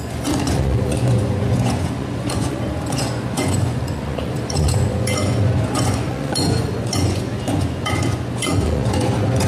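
Wire whisk clinking and tapping against a glass mixing bowl in irregular strokes as a banana is mashed into the wet batter, over a steady low hum.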